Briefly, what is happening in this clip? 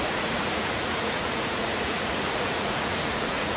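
Heavy rain in a steady, dense hiss, pouring onto roofs and pavement faster than the gutters can carry it off, heard from under a carport.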